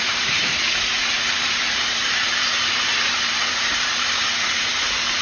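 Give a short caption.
Steady hiss with a low hum underneath and a few faint clicks.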